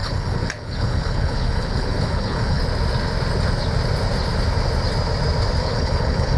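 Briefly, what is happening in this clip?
Class 31 diesel-electric locomotive with its English Electric V12 engine running, drawing coaches slowly into a station; the low engine and rail rumble grows steadily louder as it approaches.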